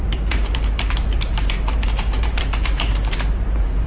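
Typing on a computer keyboard: a quick, irregular run of key clicks that stops about three and a half seconds in, over a low steady hum.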